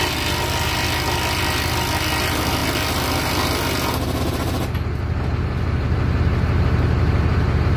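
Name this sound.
power tool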